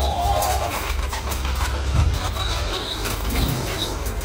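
Small cage birds, zebra finches and budgerigars, chirping in an aviary: short high chirps come several times, over a low background rumble.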